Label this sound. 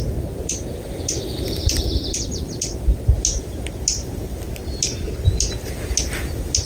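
clicking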